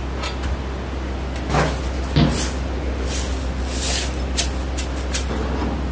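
Light kitchen handling sounds: a fried egg slid off a dark pan onto a bowl of bibimbap vegetables, with one dull knock a couple of seconds in. About four seconds in comes a short rattle and then a few sharp clicks as sesame seeds are shaken from a plastic shaker.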